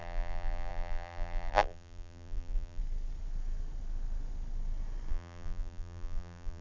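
Amateur two-way radio hissing with static on an open channel, cut off by a sharp squelch click about one and a half seconds in. After that a steady low rumble.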